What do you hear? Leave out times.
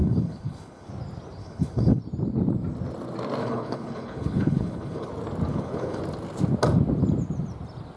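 A large sliding workshop door is rolled shut along its track.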